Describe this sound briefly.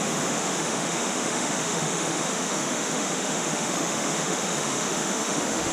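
Stream water rushing over a small rock-ledge cascade: a steady, even rush of white water.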